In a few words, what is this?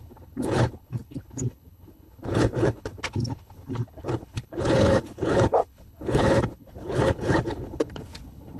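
sewing machine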